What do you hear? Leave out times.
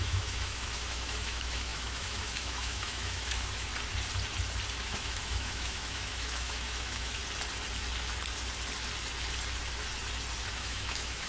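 Strips of pork belly sizzling steadily in a frying pan, with scattered small pops of spitting fat.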